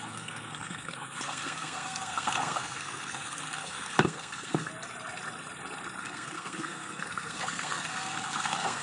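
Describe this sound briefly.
Water pouring from a bamboo spout and splashing into a shallow stream.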